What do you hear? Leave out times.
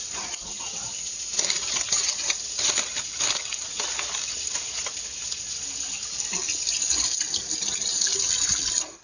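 Kitchen faucet running full into a stainless-steel sink.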